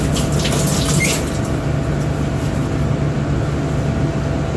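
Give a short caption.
Steady background hum with a low drone running throughout.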